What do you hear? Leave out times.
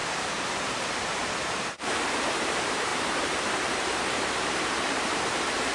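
Small waterfall cascading over rocks.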